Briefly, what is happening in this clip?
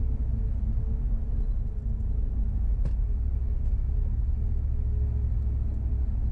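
SUV driving at a steady pace: an even low road rumble with a steady engine hum.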